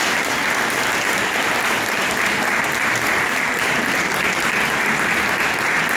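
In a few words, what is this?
audience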